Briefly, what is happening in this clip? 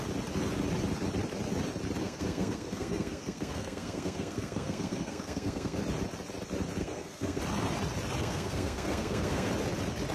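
Firecrackers and spark fountains going off in a dense, loud, unbroken crackle.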